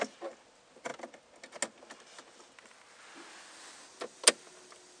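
A handful of sharp clicks and light knocks from hands working the car's dashboard controls and start button, the loudest about four and a half seconds in. No engine is heard running.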